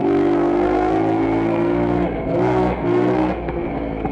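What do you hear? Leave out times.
WSK 125's single-cylinder two-stroke engine running under throttle on a ride, its pitch shifting with speed and dipping briefly several times as the throttle is eased.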